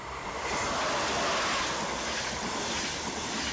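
Talgo 350 high-speed train passing close at speed: a rushing noise of wheels on rail and air that swells about half a second in and stays loud.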